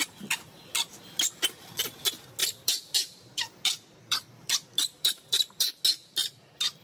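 Baby macaque screaming in short, shrill squeals, about three or four a second without a break, a distress cry that the title puts down to hunger.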